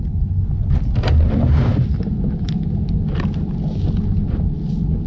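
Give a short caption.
Knocks and rustles of a large fish being handled and shifted about on a kayak over a steady low rumble.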